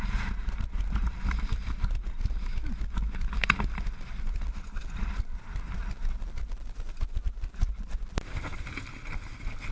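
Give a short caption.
Mountain bike riding down a rocky trail, heard through an action camera: wind rumbling on the microphone, with the tyres and bike rattling and knocking over rocks.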